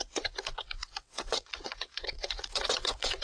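Computer keyboard being typed on quickly: a steady, rapid run of key clicks, several a second.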